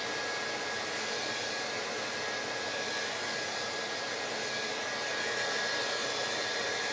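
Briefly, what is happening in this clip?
A few light taps and knocks.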